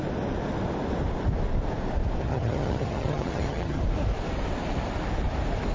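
Small surf breaking and washing over a sandy beach, with wind rumbling on the microphone: a steady, unbroken rush of noise.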